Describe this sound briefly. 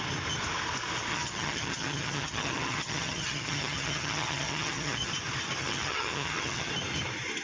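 Diesel multiple-unit commuter train passing.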